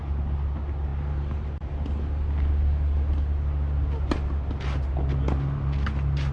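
Tennis racket striking the ball on a serve, a sharp crack about two-thirds of the way in, followed by a few lighter pops of the rally, over a steady low rumble.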